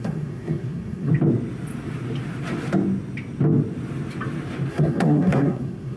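Squeegee dragged over a wet photographic print held against a plastic squeegee board, giving a handful of scrapes and knocks, the loudest about three and a half seconds in and just before five and a half seconds in.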